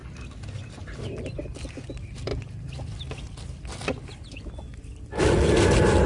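Puppies eating off a plastic sheet, with soft clicks and faint chicken clucks. About four and a half seconds in comes a sudden, much louder rustle and scrape of a plastic bowl on the plastic sheet as food is put down.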